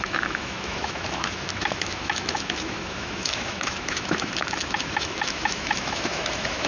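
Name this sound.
knife chopping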